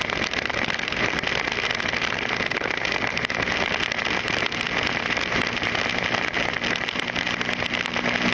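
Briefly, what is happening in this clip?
Motorcycle engine running at a steady cruising speed, its note holding even, over a constant rush of wind and road noise.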